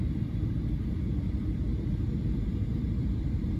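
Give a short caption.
Steady cabin noise inside a Boeing 737-800 on descent: the low rumble of the CFM56-7B turbofan engines and the airflow past the fuselage, with a faint steady hum on top.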